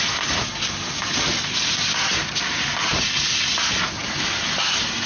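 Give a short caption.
500 W fiber laser cutting machine cutting 2 mm sheet metal: a continuous hiss from the assist-gas jet at the cutting nozzle.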